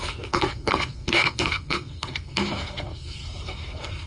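A fork clicking and scraping against a black plastic takeout tray as food is scooped up: a quick run of about nine sharp clicks and scrapes over the first two and a half seconds.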